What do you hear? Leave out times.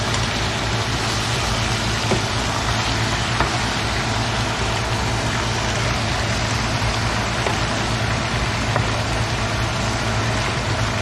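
Squid sizzling and cooking down in a nonstick frying pan as a wooden spoon stirs it, a steady crackling hiss with a few light spoon clicks. A low steady hum runs underneath.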